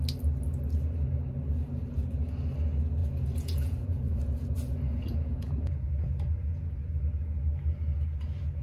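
A steady low mechanical hum, with a few faint clicks and light taps scattered over it.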